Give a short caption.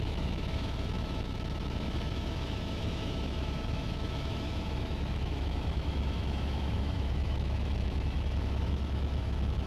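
Steady drone of a helicopter's engine and rotor heard from inside the cabin in flight: a deep hum under a broad rushing hiss.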